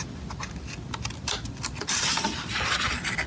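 Pages of a picture book being turned by hand: a faint tap about one and a half seconds in, then a soft paper rustle lasting about a second.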